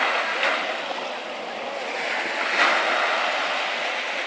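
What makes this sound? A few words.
waves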